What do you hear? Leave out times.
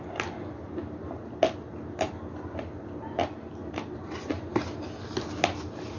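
Close-up mouth sounds of a person eating spoonfuls of soft yogurt.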